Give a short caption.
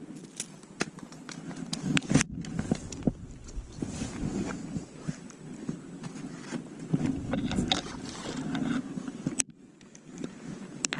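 Rustling, scraping and scattered clicks from an angler's body-worn camera and fishing gear being handled, with footsteps. The sound changes abruptly several times.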